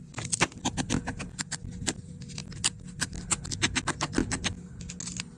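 Quick, irregular small clicks and taps of a precision screwdriver and small metal parts being worked inside an opened iPhone, several a second, over a low steady hum.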